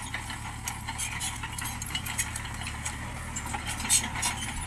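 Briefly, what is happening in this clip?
Tata Hitachi Zaxis 33U mini excavator's diesel engine running steadily under load as it levels soil with its dozer blade, with rattling and scraping from the tracks and blade.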